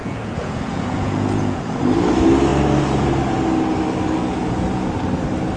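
A car engine running steadily at a low, even pitch, growing louder about two seconds in and then slowly easing off, over street traffic noise.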